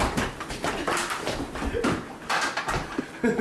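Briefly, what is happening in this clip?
Young men laughing and yelling while they roughhouse, with scattered thumps and knocks of bodies hitting furniture.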